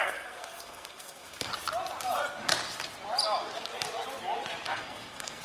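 A futsal ball being kicked and bouncing on a hard court, a few sharp thuds about two to three seconds in, with players' voices calling out around them.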